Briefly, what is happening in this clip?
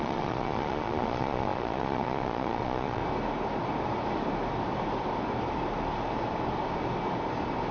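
Steady, unbroken noise of a dairy milking parlor's milking equipment running while cows are milked.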